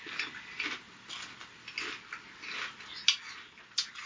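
Mouth chewing Pringles potato crisps, an irregular run of crisp crackles and small mouth clicks, with a couple of sharper clicks near the end.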